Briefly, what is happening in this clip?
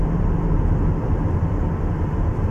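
A car driving on a highway, heard from inside the cabin: a steady low rumble of tyres and engine.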